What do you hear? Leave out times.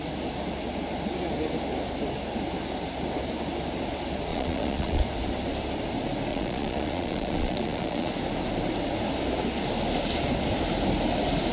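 Steady rush of river water flowing across a flooded crossing, slowly growing louder.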